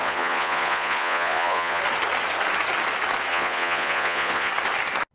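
Sitcom studio audience applauding, a dense steady clapping that cuts off abruptly near the end.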